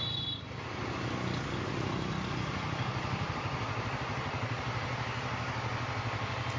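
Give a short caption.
Honda CRF Rally motorcycle's single-cylinder engine running steadily at low speed as the bike pulls in and idles.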